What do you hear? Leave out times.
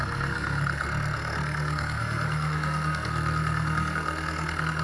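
Tractor engine running steadily with a pulsing low rumble and a high whine on top.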